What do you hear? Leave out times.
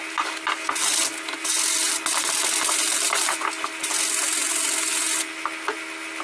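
Sanding block rubbed by hand back and forth over the steel head of a blacksmith's hammer-chisel.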